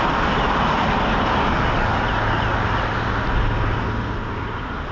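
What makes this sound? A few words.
vehicle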